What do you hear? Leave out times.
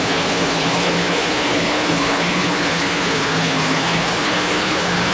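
Supercharged 540 cubic inch Keith Black Hemi in a Chevy S10 two-wheel-drive pulling truck, running at full throttle under load as it drags the pulling sled. It holds a steady, loud note.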